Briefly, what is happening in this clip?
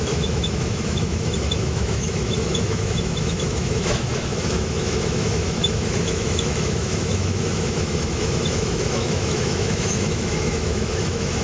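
Jet airliner cabin noise during the landing roll, with the ground spoilers raised: a steady loud rumble of engines and wheels on the runway, with faint light ticks scattered through it.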